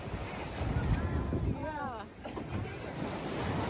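Choppy lake waves breaking and washing up on a sandy beach, with wind buffeting the microphone. A voice calls out briefly about halfway through.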